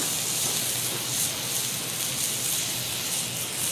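Thick New York strip steak searing on a hot salt slab over charcoal: a steady sizzle.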